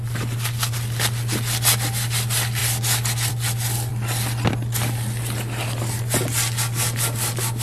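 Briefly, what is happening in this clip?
Hand rubbing over freshly cut, rough threads on a 1-inch black iron pipe: a fast, scratchy rasp.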